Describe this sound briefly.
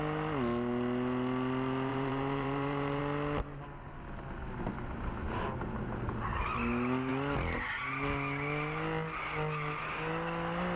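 Exhaust of a BMW M4's twin-turbo straight-six under hard acceleration, heard close to the tailpipes: the pitch climbs in each gear and drops sharply at each upshift.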